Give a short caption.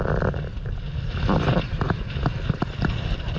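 Strong gusty wind buffeting the microphone in a steady heavy rumble, with choppy sea water slapping and splashing around a stand-up paddleboard.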